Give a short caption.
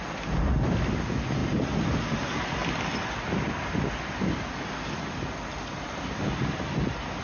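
Road traffic at a city intersection, cars passing with a steady noisy hum, with wind buffeting the microphone in low thumps.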